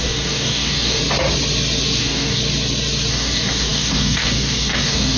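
Butter melting and sizzling in a pot on an electric burner, a steady hiss, as the roux is started. Two sharp clicks cut through it, the louder one a little past the middle.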